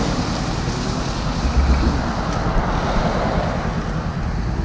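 Motorcycle engine running steadily at low speed, with wind rumbling on the microphone.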